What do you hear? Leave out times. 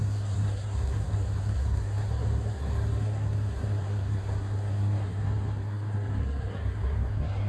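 Narrow-gauge diesel locomotive engine running with a steady low drone.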